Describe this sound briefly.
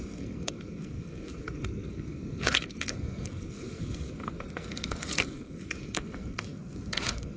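Sharp metal clinks from a titanium camping pot, its lid and a mug being handled at a gas-canister stove, over a low rumble.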